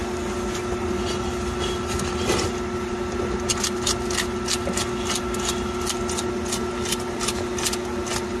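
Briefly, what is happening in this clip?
Bearded dragon chewing a crunchy collard green leaf: faint, sharp, irregular crunches.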